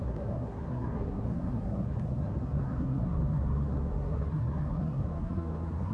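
A low engine hum swells about one and a half seconds in and fades again near the end, over a steady background rush.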